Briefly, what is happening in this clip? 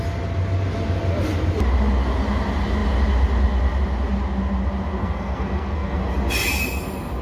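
Rumo diesel-electric freight locomotives passing close by, their engines running with a heavy low drone.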